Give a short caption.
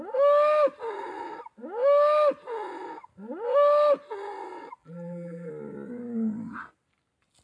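Bull bellowing loudly: a short low call.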